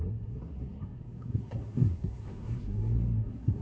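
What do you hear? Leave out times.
Car heard from inside the cabin while driving on a wet city street.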